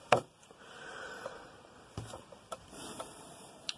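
Cardboard LP record jackets being handled and slid out of a stack: a sharp click at the start, a soft sliding hiss, then a few light knocks and rustles.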